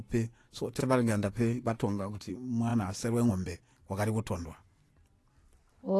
Chief Siansali's Court, Binga, Zimbabwe - Sir, please tell me about BaTonga customs...
Regina Munkuli interviews Mr. Mwinde, Historian at Chief Siansali’s Court, about the traditional tribal identification which was customary among Batonga women, namely the removal of the front six teeth. Regina then asks about the traditional marriage among the Batonga and Samuel Mwinde describes in detail how, and through whom a marriage was arranged between two families. The interview also briefly touches upon the performance of Ngoma Buntibe; Mr Mwinde explains that traditionally, it is played to honour a married man who has passed on, mainly, for a chief or headman. Traditionally, it is only performed in the context of a funeral.